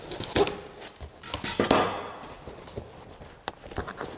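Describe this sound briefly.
Scissors cutting through the packing tape on a large cardboard box, with scattered clicks and knocks of the blades against the cardboard.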